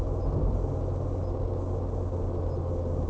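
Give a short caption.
Steady low rumble of a car's engine and tyres on the road, heard from inside the cabin by a dashcam as the car drives along.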